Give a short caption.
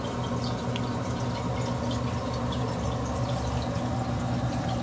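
Steady background hum with faint hiss and a few faint scattered ticks; no distinct sound event.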